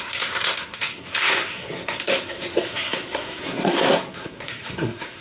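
Crinkling and rustling of a small spice packet being handled and opened, mixed with light clatter of kitchen items. The loudest clatter comes about four seconds in.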